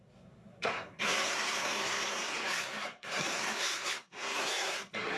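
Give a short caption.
Ryobi cordless drill running, spinning the geared mechanism of a 3D-printed jellyfish so its plastic tentacles whirl.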